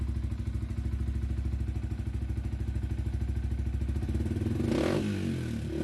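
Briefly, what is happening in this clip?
Yamaha Sniper 155's single-cylinder four-stroke engine idling through an aftermarket replica Pro GP-type exhaust, blipped in short free revs that rise and drop back to idle.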